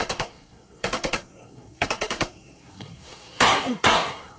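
Machine-gun fire in three short rapid bursts about a second apart, each a quick string of shots, followed near the end by two much louder, longer blasts.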